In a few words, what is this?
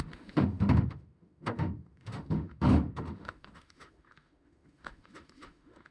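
knocks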